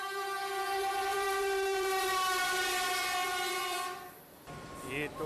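Locomotive horn sounding one long, steady blast of about four and a half seconds as a train approaches. A man speaks briefly near the end.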